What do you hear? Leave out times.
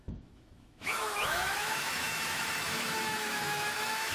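Power drill with a 7/32-inch bit boring a pilot hole through drywall into a solid wooden wall stud.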